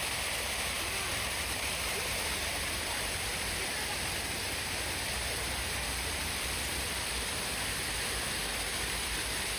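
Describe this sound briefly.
Man-made waterfalls pouring over rock ledges and splashing into a pool: a steady rush of falling water.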